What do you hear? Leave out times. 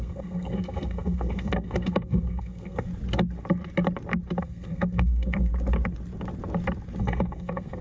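Water rushing and slapping against the hull of a small wooden sailing dinghy underway, with wind buffeting the microphone.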